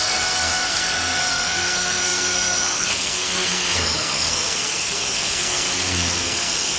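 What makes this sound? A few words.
RC helicopter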